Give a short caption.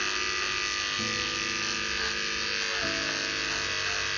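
Corded electric clipper running steadily as it shaves matted fur off a long-haired cat.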